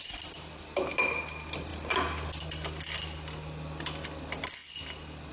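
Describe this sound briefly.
Ratchet clicking in short bursts, with clinks of metal tools: the wheel-bearing adjusting nut on a Land Rover front hub being worked with a hub-nut socket, backed off a little after being tightened to a stop to set the bearing preload.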